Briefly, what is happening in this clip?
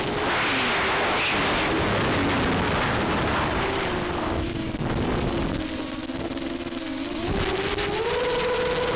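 Electric motor and propeller of an FPV model plane, picked up by its onboard camera microphone.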